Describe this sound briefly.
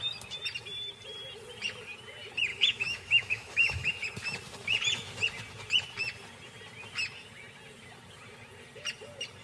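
Plover giving sharp, repeated alarm calls in clusters as it attacks a monitor lizard raiding its nest.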